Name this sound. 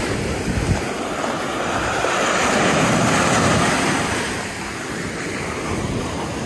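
ocean waves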